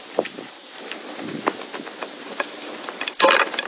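Footsteps and light knocks on rough ground, with one heavy wooden thump about three and a half seconds in as a cut telephone-pole post is handled.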